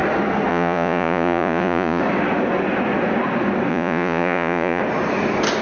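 Steady hum and hiss of a Thunderbird limited express electric train standing at the platform, its onboard equipment running. A single short, sharp click comes near the end.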